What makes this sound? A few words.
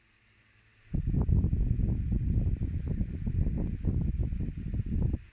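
microphone noise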